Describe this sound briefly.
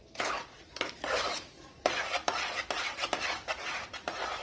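A spoon stirring thick cornmeal polenta in a metal pot, with irregular scrapes and clinks against the pot's sides and bottom.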